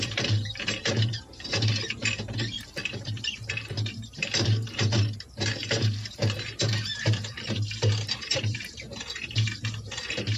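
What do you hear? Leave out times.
Water gushing and splashing into a small cement pond from the spout of a miniature hand pump, coming in uneven spurts.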